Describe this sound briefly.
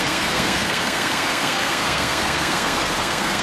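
Heavy rain pouring onto a street and parked cars: a steady hiss of downpour with water running on the road. The loudness dips and swells a few times.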